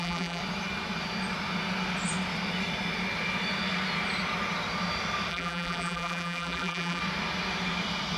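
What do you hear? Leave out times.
Steady jet engine noise: a constant low hum with a high turbine whine, holding the same level throughout.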